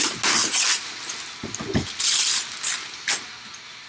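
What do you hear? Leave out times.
Cardboard box being handled: a short rustle of clear plastic wrap and a scattering of sharp taps and knocks as the box is set down.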